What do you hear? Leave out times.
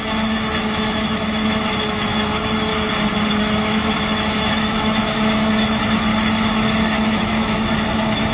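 Claas Jaguar 870 forage harvester chopping maize, with a Fendt 714 tractor hauling the silage trailer alongside. A steady machine drone with a high whine over it, growing gradually louder as the machines draw closer.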